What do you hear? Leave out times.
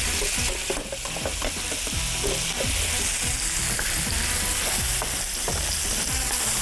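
Food frying in hot oil in a pan.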